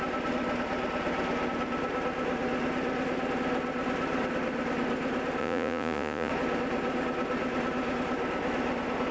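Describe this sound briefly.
Stainless-steel soybean cracking and hull-separating machine running steadily as it processes split soybeans, a constant mechanical hum over a steady rushing noise.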